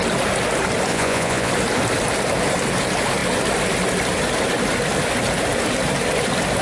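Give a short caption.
Shallow mountain stream running over rocks, a steady rush of water.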